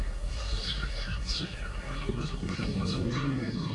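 Birds calling in a rapid string of short, curved whistled notes, about three a second, over a steady low rumble.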